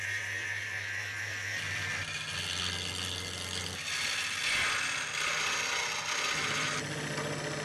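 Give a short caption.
Wood lathe spinning a wooden vessel while hollowing tools and a gouge cut into it: a steady hiss of cutting over the lathe motor's hum. The sound changes abruptly several times.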